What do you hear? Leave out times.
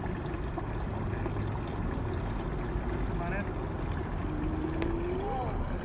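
Water from a stone fountain's spouts splashing steadily into its basin, with faint voices of people nearby.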